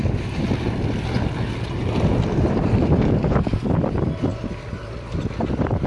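JCB 3DX backhoe loader's four-cylinder diesel engine running under load as it digs and loads soil into a tractor trolley, with a few knocks. Wind buffets the microphone.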